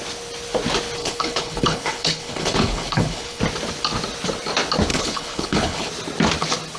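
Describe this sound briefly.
Irregular footsteps and knocks of people walking down a staircase.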